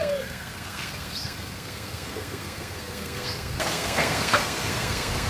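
Birds calling over a steady background hiss. About three and a half seconds in, the hiss grows louder and a few sharp clicks come through.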